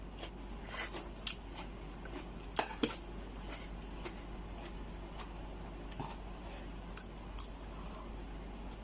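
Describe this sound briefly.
Close-up eating of cooked brown crab: quiet chewing, with scattered short clicks and scrapes of a metal spoon against the crab shell and plate.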